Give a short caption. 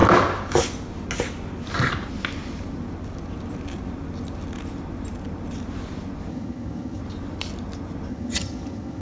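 Sparse handling sounds from working satin ribbon with scissors: a few short snips and rustles.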